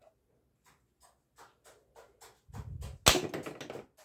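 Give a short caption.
Plastic toy gun being handled and worked: a series of sharp plastic clicks and snaps.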